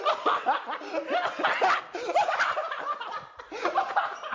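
People laughing together, with overlapping bursts of laughter and snickering.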